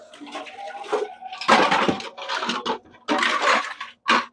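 Dishes being washed by hand: pots, plates and utensils clattering against one another in about five loud bursts, starting about one and a half seconds in.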